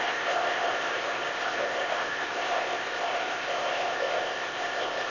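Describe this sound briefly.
Electric stand mixer motor running steadily on a low speed setting, its beater turning flour and liquid into bread dough.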